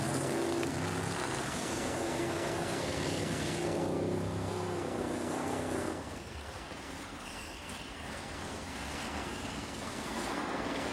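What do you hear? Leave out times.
Engines of rear-wheel-drive ice-racing cars revving hard under full throttle, their pitch climbing as they race on the ice track.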